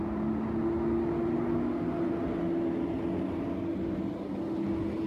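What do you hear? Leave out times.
PKP class EP07 electric locomotive and its train of intercity coaches passing. The locomotive's steady hum comes first, over the rumble and clatter of wheels on rail.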